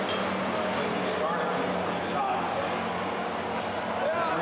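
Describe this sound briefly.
Slingshot race car engines running on a dirt oval during a race, rising and falling in pitch as the cars rev and pass, with indistinct voices mixed in.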